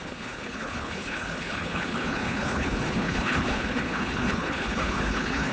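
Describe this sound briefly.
Freight train of rail tank wagons rolling past on its wheels and rails, a steady rumble.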